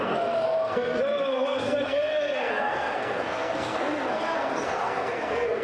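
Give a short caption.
Live basketball game sounds in a large gym: a ball bouncing on the hardwood court as it is dribbled, amid unintelligible shouting and chatter from players and spectators.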